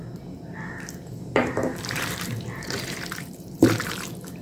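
Wet squelching of raw chicken pieces being squeezed and turned by hand in a thick, oily spice marinade of mustard oil and onion, ginger and garlic paste. There are sharp squishes about one and a half seconds in and again about three and a half seconds in, with softer ones between.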